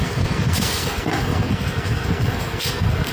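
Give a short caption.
A cardboard projector box and its bubble-wrap packing being handled and turned over, with a few short sharp crinkles and taps over a steady low rumble.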